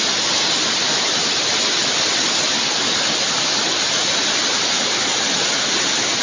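Mountain river in flood after rain, its muddy water rushing over boulders and rapids in a steady, even rush of white water.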